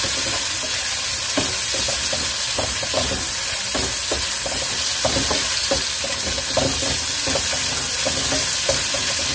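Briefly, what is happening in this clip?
Sliced bell peppers and onions sizzling as they fry in a nonstick pan, steadily stirred and tossed with a wooden spatula that scrapes and ticks against the pan.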